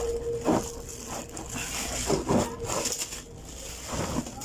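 Clear plastic packaging crinkling and rustling as it is handled, with a few sharper crackles.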